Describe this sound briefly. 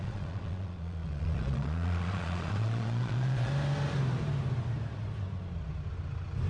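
A 2019 Ram 2500's 6.7-litre Cummins inline-six turbodiesel is heard at the exhaust, revved up and back down to idle several times.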